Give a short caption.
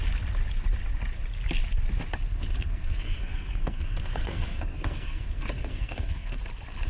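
Wind rumbling on the microphone and sea water sloshing against the hull of a jet ski, with scattered clicks and knocks of fishing gear and hull.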